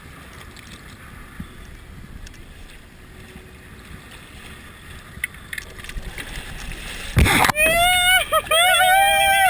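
Wind and choppy water, then about three quarters of the way in a sudden loud splash as a striped bass is gaffed at the side of the boat. A man follows it with long, high, wavering yells that run to the end.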